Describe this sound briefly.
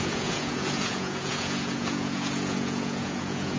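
Steady, low, droning hum of a running motor, with faint rustling and handling noises over it.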